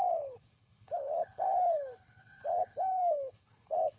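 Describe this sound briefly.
Spotted dove (tekukur) cooing.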